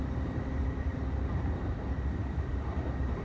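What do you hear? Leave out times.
Running sound inside a JR East E531 series electric commuter train at speed.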